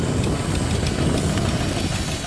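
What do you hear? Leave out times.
A two-wheel hand tractor's single-cylinder diesel engine running steadily under load as it pulls a plow through wet rice-field soil.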